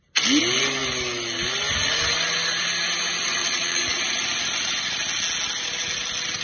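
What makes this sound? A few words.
angle grinder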